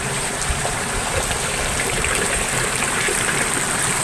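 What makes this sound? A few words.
trickling water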